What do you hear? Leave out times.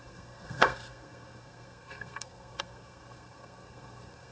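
Handling noise.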